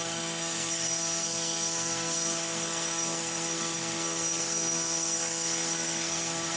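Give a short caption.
Drone-scale propeller on a brushless motor turning steadily at about 5,000 RPM on a thrust test stand: a faint, steady hum with a thin high whine above it.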